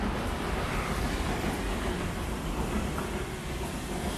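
Steady, loud rumble of city road traffic.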